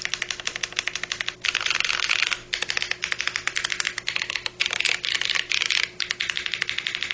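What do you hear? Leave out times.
Fast, continuous typing on a Cycle 8 mechanical keyboard fitted with HMX Ice Cendol switches, GMK Lime keycaps and case foam. The typing comes in long runs broken by short pauses.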